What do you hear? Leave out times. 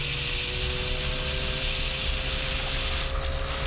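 Kawasaki Zephyr 750's air-cooled inline-four engine running at a steady cruise under heavy wind rush, its pitch drifting slowly up and down with small changes in speed.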